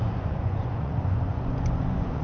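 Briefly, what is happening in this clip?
Steady low rumble of distant road traffic.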